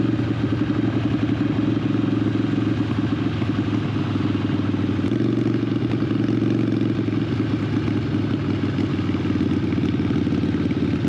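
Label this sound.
waterfall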